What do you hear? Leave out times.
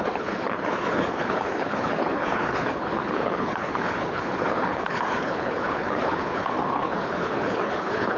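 Hockey skates gliding and scraping on rink ice, with a steady rush of air over the microphone as the wearer skates.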